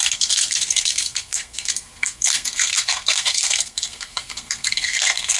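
Foil wrapper of a 2020 Panini Mosaic football card pack crinkling and tearing open in the hands, an irregular run of sharp crackles that is loudest near the end.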